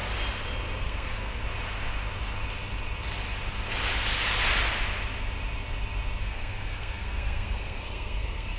U-Bahn / subway Klosterstr. Berlin. this is a very quiet station out of business hours. sunday evening station ambience, buzz of electric devices, trains passing